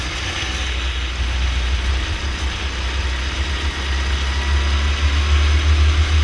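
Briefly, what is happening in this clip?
Go-kart's small engine running under throttle as the kart laps a track, heard from on board with a heavy low rumble.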